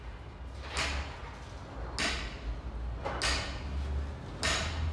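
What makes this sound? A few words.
gym timer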